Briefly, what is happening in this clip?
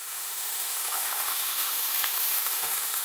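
A sauce-dipped tortilla sizzling as it fries in hot oil in a pan, moved about with a spatula.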